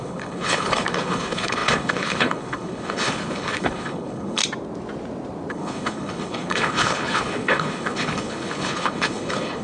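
Soft rustling with scattered light clicks and taps, the sharpest about two seconds in, from a person shifting on a sofa and picking up and opening a book.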